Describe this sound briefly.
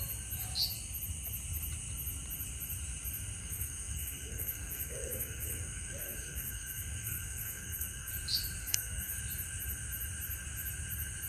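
Night insect chorus, crickets and similar insects trilling steadily at several high pitches with a fast even pulsing. A few sharp clicks stand out now and then.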